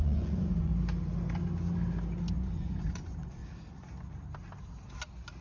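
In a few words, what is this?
plastic trim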